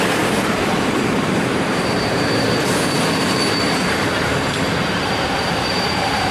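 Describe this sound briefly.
Passenger train hauled by an EP07 electric locomotive running into a station and passing close by.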